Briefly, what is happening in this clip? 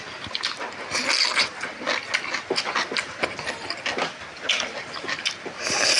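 Eating close to the microphone: chewing and lip smacks as many sharp, irregular clicks, with a few louder crunchy bites of fresh cucumber slices.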